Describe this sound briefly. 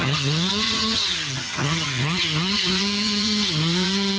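Two-stroke chainsaw idling between cuts and revved up to full throttle several times.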